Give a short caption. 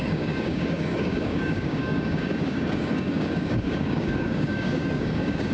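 Freight cars of a BNSF manifest train rolling steadily past: the rumble and clickety-clack of steel wheels on the rail joints, continuous and loud, with a faint steady high tone above it.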